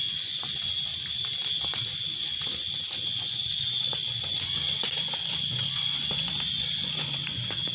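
A pile of dry leaves burning, with scattered sharp crackles, under a steady high-pitched drone.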